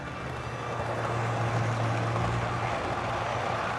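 Model train running along its track, a steady rumble of wheels on the rails over a low motor hum.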